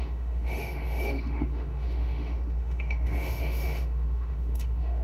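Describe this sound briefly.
A person chewing a fresh-baked chocolate chip cookie: quiet mouth sounds with small clicks, over a steady low hum.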